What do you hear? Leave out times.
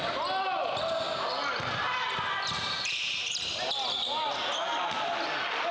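Basketball game in a gym hall: many voices of spectators and players talking and calling out over one another, a basketball bouncing on the court, all with the hall's echo.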